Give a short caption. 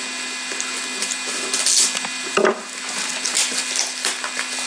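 Plastic wrap on a box of trading-card packs being cut, torn and crinkled, with irregular crackles, rustles and sharp clicks as the box and packs are handled. A steady low hum runs underneath.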